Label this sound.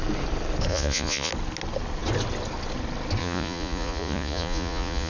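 impact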